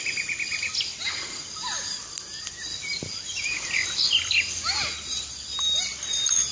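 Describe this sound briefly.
Farmyard ambience: birds chirping in short calls over a steady high insect drone.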